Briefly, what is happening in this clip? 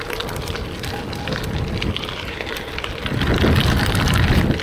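Wind buffeting the built-in microphone of a DJI Osmo Action 4 action camera on a moving bicycle, a low rumble that swells and drops in gusts, over a steady crackle of bicycle tyres rolling on gravel.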